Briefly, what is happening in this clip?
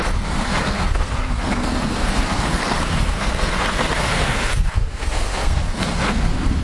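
Wind buffeting the camcorder microphone while skiing downhill, a loud uneven rushing with low rumble, mixed with the hiss of skis sliding on packed snow.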